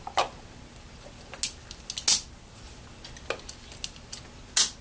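Sharp little clicks and snaps of spark plug wires being handled and pushed onto the cap of a Bosch front-plate distributor. There are about eight, spaced irregularly, and the loudest comes a little past two seconds in.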